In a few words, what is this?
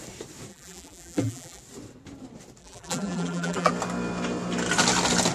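ice dispenser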